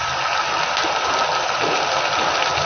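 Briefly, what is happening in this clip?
Sliced onions and garlic sizzling in hot coconut oil in a non-stick frying pan.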